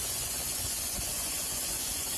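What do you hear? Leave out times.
Compressed air hissing steadily from the airline feeding a small single-cylinder oscillating model steam engine. It comes on in a couple of short bursts.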